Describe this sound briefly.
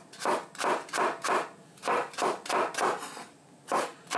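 Chef's knife slicing a spring onion on a wooden cutting board.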